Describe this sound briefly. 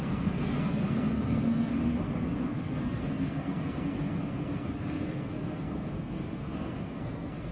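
Alstom NS-93 rubber-tyred metro car heard from inside while running: a steady low drone.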